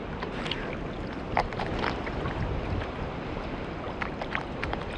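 Wind rumbling on the microphone over water, with scattered small splashes and sloshing as someone moves through a lagoon.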